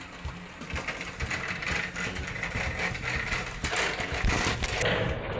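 Battery-powered TOMY TrackMaster toy train motors whirring as two pairs of engines push against each other head-on, with irregular plastic clicks. The whirring grows louder over the last few seconds.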